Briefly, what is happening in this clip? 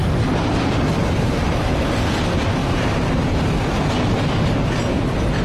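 Intermodal freight train of double-stacked container well cars rolling past close by: a steady, loud rumble of wheels on rail with occasional sharp clicks.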